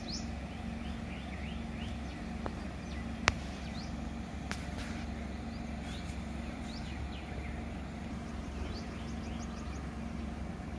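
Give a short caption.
Steady low hum of an idling car engine.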